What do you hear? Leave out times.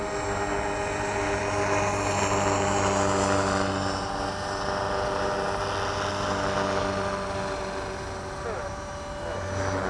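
Electric Tarot 450 RC helicopter's motor and rotor humming steadily overhead, getting louder and fading as it flies around.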